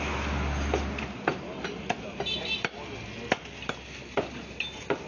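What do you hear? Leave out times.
Butcher's cleaver chopping beef on a wooden log chopping block.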